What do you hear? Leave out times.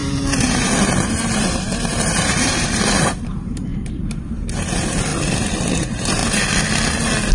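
Small handheld electric grass trimmer running as its spinning head cuts through grass and weeds.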